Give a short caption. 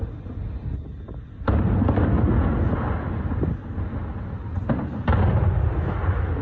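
Aerial firework shells bursting in quick succession: a long string of sharp bangs over a continuous low rumble, with two short lulls.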